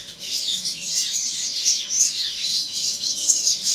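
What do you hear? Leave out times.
Several caged young finch-like songbirds chirping and calling almost without a break, high-pitched and overlapping.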